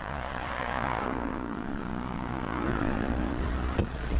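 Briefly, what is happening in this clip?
Road traffic on a street.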